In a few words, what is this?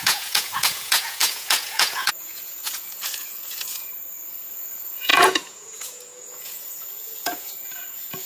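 strikes and insects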